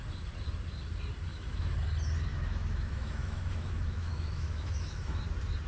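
Outdoor ambience: wind rumbling on the microphone, louder from about two seconds in, with scattered high chirps from birds and insects.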